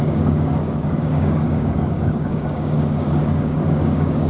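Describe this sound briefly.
Intercity bus engine droning steadily while cruising, heard from inside the cabin, over a steady noise.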